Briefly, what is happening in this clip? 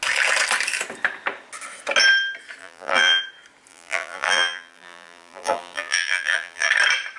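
A knife cutting fruit on a plastic cutting board, in short scattered knocks. Later, fruit slices and ice cubes clink and knock into a drinking glass.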